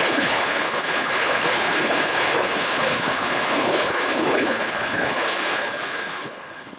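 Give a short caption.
Twin Pratt & Whitney PW535 turbofans of an Embraer Phenom 300 business jet at takeoff thrust as it climbs away.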